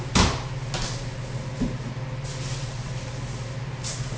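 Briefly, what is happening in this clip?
Sofa's cardboard box and packaging being handled and cut open with scissors: scattered knocks, clicks and rustles.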